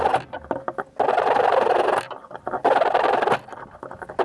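Hand saw cutting wooden dowels: quick rasping strokes in short spells, about four of them, with brief pauses between cuts.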